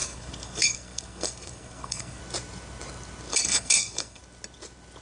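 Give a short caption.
Close-up mukbang eating sounds: chewing with the mouth near the mic, and a metal spoon clicking against a ceramic plate now and then.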